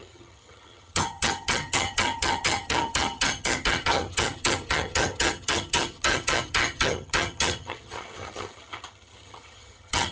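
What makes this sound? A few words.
hammer on anvil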